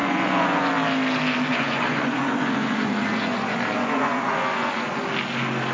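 Several NASCAR stock cars' V8 engines at racing speed, passing one after another, each engine note falling in pitch as it goes by.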